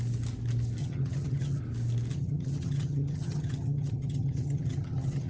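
Soft rubbing and brushing of hands working over a person's back, a few irregular strokes, over a steady low hum.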